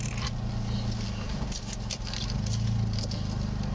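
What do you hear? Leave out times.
Car engine heard from inside the vehicle.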